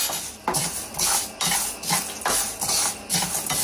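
A utensil stirring and scraping rice and relajo spices as they toast in a pan, in repeated strokes about two a second.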